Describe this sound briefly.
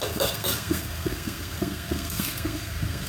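Metal pot and utensils knocking and clinking at irregular moments as instant noodles are stirred in a pot to boil, over a low steady hum.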